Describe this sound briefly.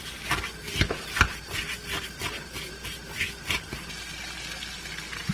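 A spoon stirring pomegranate seeds in a glass mixing bowl, with irregular clinks and scrapes against the glass.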